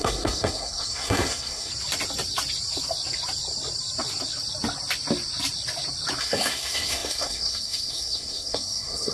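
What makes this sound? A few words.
rooster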